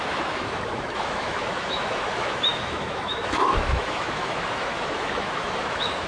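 Shallow stream flowing steadily over a riffle, with a few short high chirps from a small bird in two little clusters and a brief bump about three and a half seconds in.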